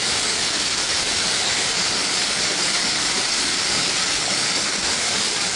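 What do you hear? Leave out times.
Artificial biodome waterfall pouring steadily: a continuous, even hiss of falling water splashing down.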